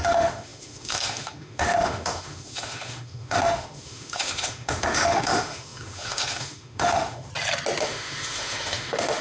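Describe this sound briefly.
Metal ladle stirring hot milk with beaten egg in a steel saucepan.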